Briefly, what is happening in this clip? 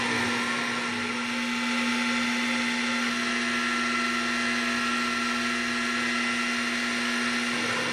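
X2 mini mill's spindle running steadily as a small end mill cuts half-inch UHMW plastic, a steady whine made of several tones over a noisy hiss.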